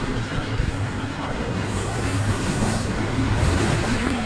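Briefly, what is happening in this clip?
BNSF freight locomotives sound their multi-note air horn in several blasts.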